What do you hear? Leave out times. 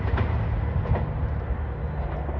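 JR 2700-series diesel express railcars rumbling steadily, with a few faint clicks from the rails.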